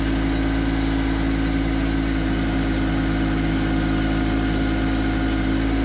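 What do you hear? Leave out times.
Kubota LX2610 compact tractor's three-cylinder diesel engine idling steadily.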